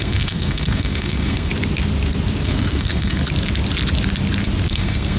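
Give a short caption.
Common brushtail possum chewing and biting a piece of food, a run of many faint, quick clicks and smacks over a steady low hum.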